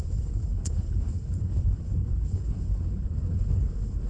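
Steady low rumble of a car heard from inside the cabin, engine and road noise, with one light click about a second in.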